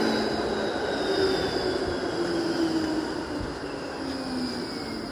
Sound effects > Vehicles
Tram arrival and departure sequences including door chimes and wheel squeal. Wet city acoustics with light rain and passing cars. Recorded at Sammonaukio (19:00-20:00) using iPhone 15 Pro onboard mics. No post-processing applied.